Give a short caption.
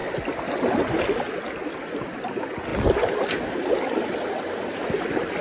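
Shallow river current rippling and rushing over rocks, a steady watery noise.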